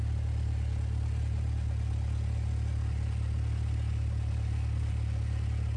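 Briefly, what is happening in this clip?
Cessna 172's piston engine and propeller running steadily on the ground, a loud constant drone heard from inside the cockpit.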